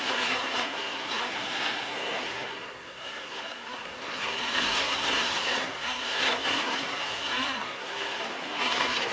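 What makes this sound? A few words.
rain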